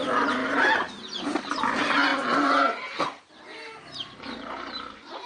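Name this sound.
toy car wheels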